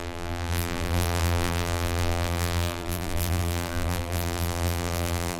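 Heavy automatic rifle fire: many guns shooting at once in a rapid, sustained fusillade of shots.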